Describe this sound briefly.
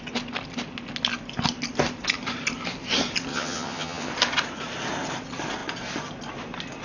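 Close-miked chewing of a mouthful of side dish.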